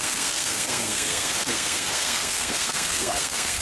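A group of people walking through dry leaf litter: a steady crunch and rustle of many footsteps, with indistinct chatter underneath.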